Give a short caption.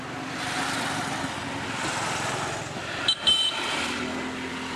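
Road traffic passing.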